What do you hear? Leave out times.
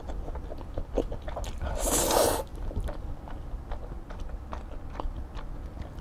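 Close-miked mukbang eating of saucy instant jjajang ramyeon (black-bean noodles): several long, noisy slurps of noodles.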